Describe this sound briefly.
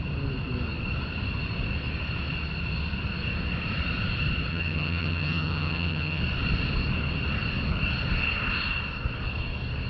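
C-17 Globemaster III jet transport flying overhead.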